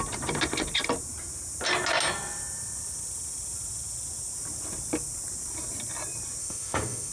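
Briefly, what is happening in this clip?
Hand tools working the front axle of a Yamaha Vino 125 scooter.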